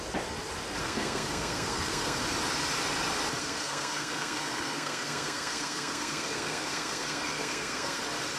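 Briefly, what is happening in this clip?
Great Western Railway 64XX class 0-6-0 pannier tank locomotive standing with steam hissing steadily from around its cylinders. Before the hiss comes a low rumble of passenger coaches rolling slowly along the platform.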